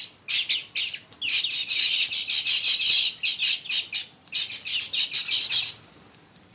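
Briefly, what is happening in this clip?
A flock of baya weavers chattering.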